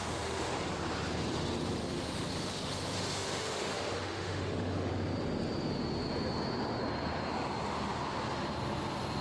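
Vintage tractor engine running as the tractor drives past close by, its low engine note dropping away about three and a half seconds in, leaving the drone of more distant tractors.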